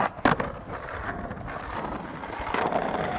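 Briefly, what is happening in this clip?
Skateboard wheels rolling steadily over stone paving slabs.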